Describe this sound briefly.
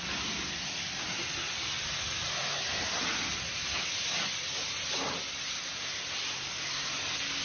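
Car-wash pressure wand spraying water, a loud steady hiss.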